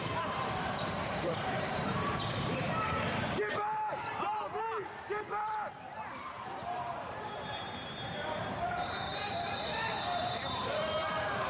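Basketball game sounds on a hardwood gym court: the ball bouncing and sneakers squeaking, with a cluster of squeaks about three to five and a half seconds in, over the voices of players and spectators.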